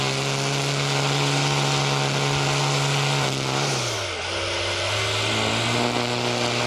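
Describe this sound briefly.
Husqvarna 325iLK battery string trimmer with square .080 line, edging grass along concrete: a steady motor whine over the hiss of the spinning line cutting.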